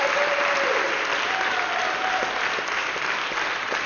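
Audience applauding, with a couple of drawn-out cheers rising above the clapping.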